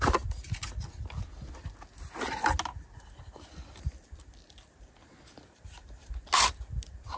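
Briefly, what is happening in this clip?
Hands handling a cordless mini chainsaw with its side cover off, making scattered plastic clicks and small rattles.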